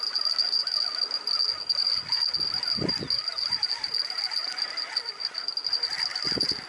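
Steady high-pitched insect chorus buzzing, with two short low bumps about two and a half and six and a half seconds in.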